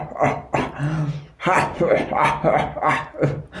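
A man laughing in short voiced bursts, about three a second, with a brief pause about one and a half seconds in.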